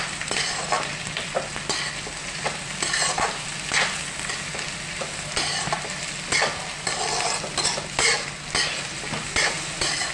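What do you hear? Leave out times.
Sliced vegetables stir-frying in hot oil in a metal kadhai, with a steady sizzle. A metal spatula stirs and scrapes them, clinking irregularly against the pan.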